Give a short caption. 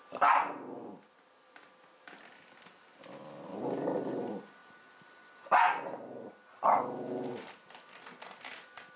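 French bulldog barking and growling in play: sharp barks at irregular intervals, each running on into a growl.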